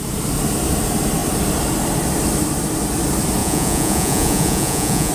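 Hot air balloon's propane burner firing: a loud steady roar that starts abruptly and cuts off near the end.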